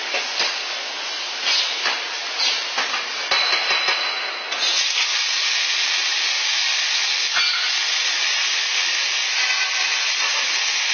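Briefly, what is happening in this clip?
Automatic scaffold-tube welding machine. Metal clanks and knocks as a steel tube is loaded and clamped.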